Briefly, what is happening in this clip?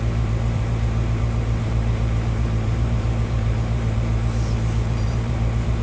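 A steady low hum with an even hiss behind it, unchanging in pitch and level.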